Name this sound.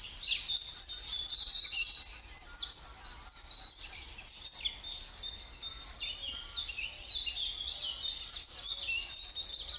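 songbird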